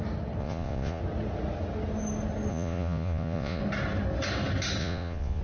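Steady low rumble of a vehicle engine, with three sharp metallic clanks a little past the middle as the steel yard gate is moved.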